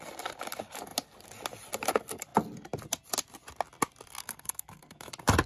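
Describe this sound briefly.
Clear plastic packaging of a small classic Sonic figure crinkling and tearing as it is pulled open by hand.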